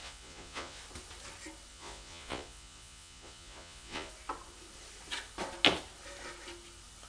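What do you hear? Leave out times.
Scattered light knocks and clicks from handling a foam-and-wood RC plane wing panel during hinging, over a steady low room hum.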